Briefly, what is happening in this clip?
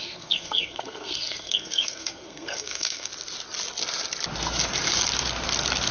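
Birds calling with short chirps that fall in pitch, mostly in pairs.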